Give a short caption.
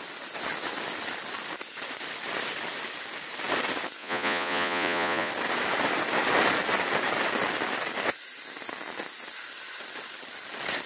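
Budget plasma cutter's torch hissing steadily as it cuts a hole through a steel car frame, with a few brief breaks and clicks.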